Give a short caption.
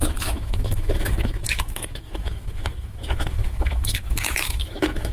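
Close-miked eating sounds: fingers working rice and sambal, wet chewing, and crunchy bites of raw cucumber, with many sharp mouth clicks and a few louder crunches.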